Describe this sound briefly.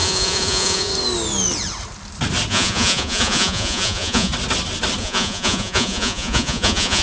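Ryobi 2000 PSI electric pressure washer motor running with a steady whine.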